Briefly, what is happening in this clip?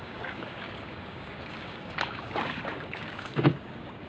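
A single wooden paddle stroking through the water beside a small canoe, each stroke a short splash and swirl.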